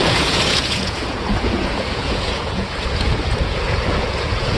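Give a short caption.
Sea waves washing against the granite blocks of a breakwater, with wind buffeting the microphone; the wash swells louder a couple of times.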